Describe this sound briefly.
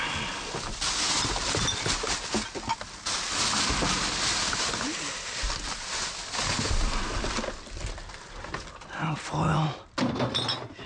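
Plastic rubbish bags, wrappers and foil rustling and crinkling as gloved hands dig through a dumpster full of rubbish.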